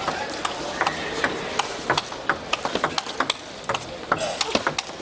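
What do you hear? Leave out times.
Table tennis ball clicking off the rackets and the table in a fast rally: a quick, irregular run of sharp ticks over a faint arena hiss.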